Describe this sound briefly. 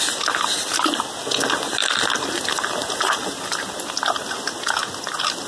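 A beagle chewing her medicine: irregular crunches and clicks of her teeth.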